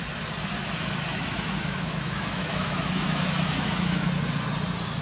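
A steady low engine hum, growing a little louder about three seconds in.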